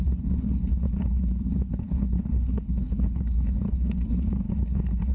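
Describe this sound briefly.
A mountain bike rolling over a rough dirt trail, heard through a bike-mounted camera: a steady low rumble of wind buffeting the microphone, with a constant scatter of small rattles and ticks from the bike and the gravel.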